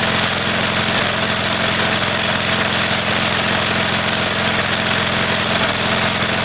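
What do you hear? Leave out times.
Craftsman LT1000 riding mower engine running steadily while the mower stands still, test-run on fresh oil after the old oil was found thinned with gasoline. The owner suspects a sticking carburetor float.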